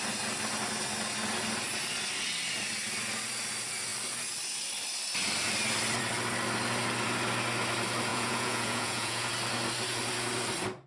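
Benchtop table saw ripping a small, hard, dried plum log lengthwise: a loud cutting noise over a steady motor hum, changing in character about four and a half seconds in. Near the end the saw cuts out abruptly; the worn-out old saw has died.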